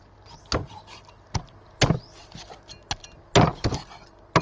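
A cleaver chopping through raw chicken onto a thick wooden chopping block: about seven sharp, irregularly spaced chops.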